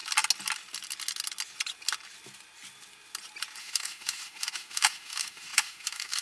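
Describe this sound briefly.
The lever of a hand-operated pressure test tank pumped over and over, making rapid, irregular metallic clicks and clacks as pressure is built up in the water chamber.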